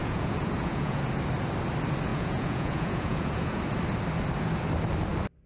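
Lilium 5th-generation demonstrator eVTOL in flight, heard from outside on the wing: a loud, steady rushing of its electric ducted fans and the airflow over the wing. It cuts off suddenly about five seconds in.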